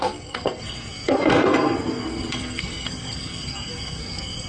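A spoon clinking and knocking against a bowl while mixing a chili masala: a few light clicks, then a louder clatter that rings briefly about one and a half seconds in. Insects chirr steadily behind it.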